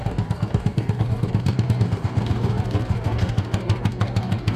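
Vintage tractor engine running with a loud, even, rapid beat.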